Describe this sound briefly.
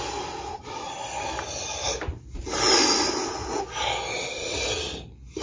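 A man breathing deeply and forcefully, Wim Hof-style.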